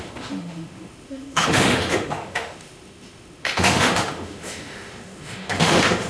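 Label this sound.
hand slapping table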